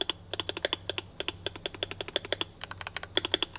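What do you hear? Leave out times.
Typing on a Royal Kludge RK84 mechanical keyboard with yellow switches, light and near-linear like red switches.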